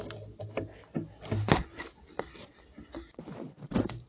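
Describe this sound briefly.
Twigs and brush cracking and scraping, with dry leaves crunching, as someone moves through thick woods.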